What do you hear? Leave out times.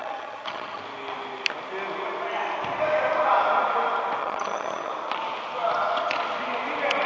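Players and spectators shouting and calling out in an echoing sports hall, with a few sharp ball kicks or bounces on the hard floor.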